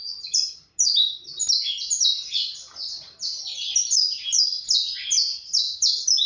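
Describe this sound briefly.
Saffron finch (canário-da-terra) of the cinnamon mutation singing.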